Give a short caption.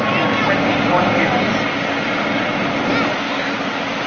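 Vehicle engines running steadily, mixed with indistinct voices of people close by.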